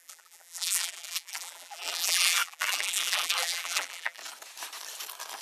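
A folded paper poster being unfolded by hand, with the paper rustling and crackling. The sound is loudest about two and a half seconds in, breaks off for a moment, then carries on in smaller crinkles.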